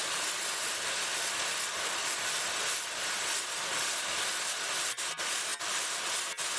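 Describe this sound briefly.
Steam escaping from an old steam engine's boiler with a steady, loud hiss, a few faint clicks heard over it.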